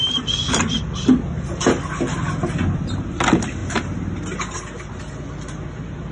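Screwdriver clinking against a rusted bicycle chain and chainring: a handful of sharp metallic clicks and taps at irregular intervals, the loudest about three and a half seconds in, over a low steady hum.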